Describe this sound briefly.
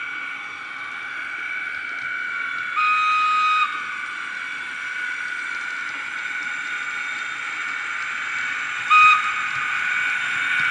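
Heljan ES1 electric locomotive model running on DCC sound through its loudspeaker: a steady electric whine that grows louder as the locomotive approaches.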